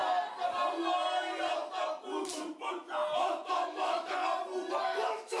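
Group of Māori men chanting a haka in unison, with loud, rhythmic shouted phrases and hand slaps on their chests and thighs.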